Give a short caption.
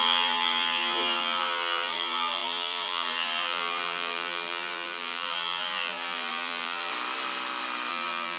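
FLEX reciprocating saw cutting through a hardwood fence post just below ground level, thought to be black locust.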